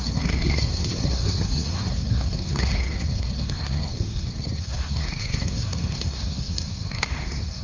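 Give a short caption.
Outdoor night ambience fading in: insects chirring in a steady high pulse, with a handful of short croaking frog calls now and then, over a low rumble.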